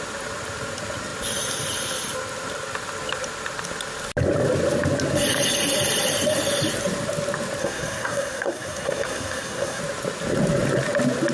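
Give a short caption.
Scuba diver breathing through a regulator underwater.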